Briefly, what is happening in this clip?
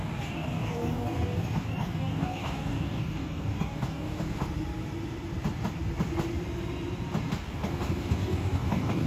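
Sydney Trains double-deck electric train running past on the near track. Its traction motors whine in a rising pitch as it gathers speed.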